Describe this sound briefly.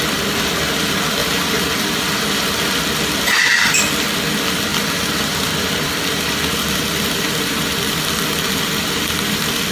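Green beans and shrimp sizzling in a stainless steel frying pan, a steady frying hiss. A few short sharp sounds cut through it.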